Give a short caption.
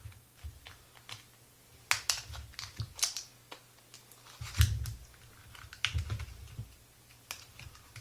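Plastic packaging of sliced pork parizer being picked at and pulled open by hand: irregular crinkling clicks and rustles.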